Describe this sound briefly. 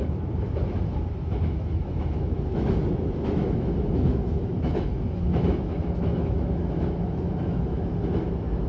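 Cabin of a Hankyu 9300 series electric train running, heard from inside the car: a steady rumble of wheels on rail.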